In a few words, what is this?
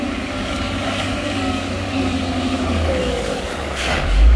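diesel engine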